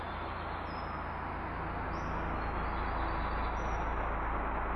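Outdoor background noise: a steady rushing, like wind or distant traffic, slowly growing louder, with a few faint high bird chirps.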